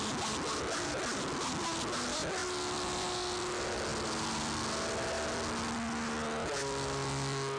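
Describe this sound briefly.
Electric guitar noise freakout.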